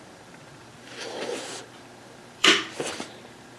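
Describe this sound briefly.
Small metal toggle switches on a tube amplifier's front panel flipped by hand.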